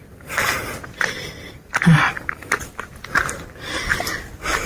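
Footsteps crunching on a dirt-and-stone forest trail, a step about every two-thirds of a second, with one louder step about two seconds in.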